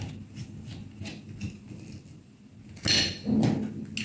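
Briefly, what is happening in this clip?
Aluminium stretcher plates, a metal flange and bolts being handled and fitted on a rubber bellow assembly: scattered clicks, clinks and knocks of metal parts against each other and the tabletop.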